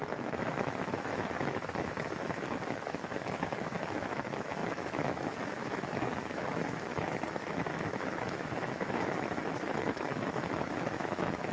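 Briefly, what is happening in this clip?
Heavy rain falling steadily on a muddy dirt yard with standing water, a constant even hiss of downpour.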